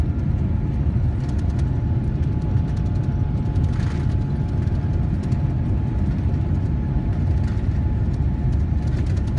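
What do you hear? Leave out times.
Steady low rumble inside a Boeing 787's passenger cabin as the airliner taxis at low engine power, with a faint steady engine whine over it and an occasional light knock.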